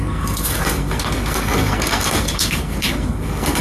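Crunchy packaged snack being bitten and chewed: a quick, irregular run of small crunches.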